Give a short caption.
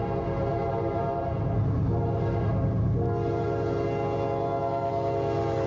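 Locomotive air horn blowing a held chord over the low rumble of a train.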